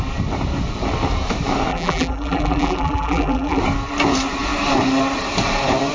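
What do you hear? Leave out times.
Hammer blows knocking at an old brick wall being demolished: a few sharp knocks, over a steady engine-like hum.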